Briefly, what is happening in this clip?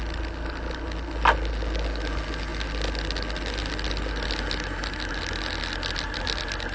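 Motorcycle engine running steadily while riding, recorded from a camera strapped to the bike, with wind rumble on the microphone.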